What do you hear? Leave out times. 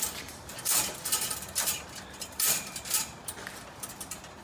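Chain-link fence wire being twisted and unthreaded out of the woven mesh.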